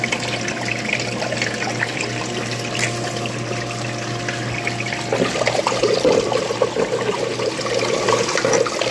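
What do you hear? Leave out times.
Water running steadily down an aluminium hex-mat sluice, with scattered gravelly splashes as 20-mesh gold tailings are fed in, and a steady low hum beneath.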